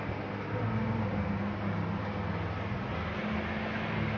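Fishing boat's outboard motor running, its low hum stepping up and down a little in pitch, over a steady rushing noise.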